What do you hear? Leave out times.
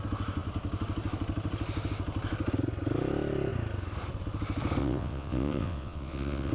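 Enduro dirt bike engine revving up and dropping back again and again as it is ridden, with scattered knocks and clatter.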